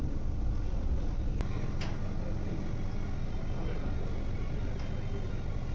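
Steady low rumble of background noise, with two sharp clicks about one and a half seconds in. Near the end the rumble drops and a steady low hum takes over.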